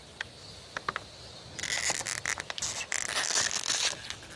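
Scattered small clicks, then a couple of seconds of rustling and crunching with many small clicks in it.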